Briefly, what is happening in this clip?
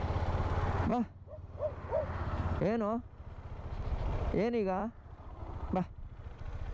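Motorcycle engine idling steadily, with a man's drawn-out wordless calls several times, each rising and falling in pitch.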